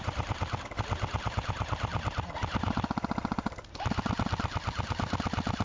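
Airsoft light machine gun firing full-auto in long bursts: a fast, even chatter of shots with a short pause just past the middle.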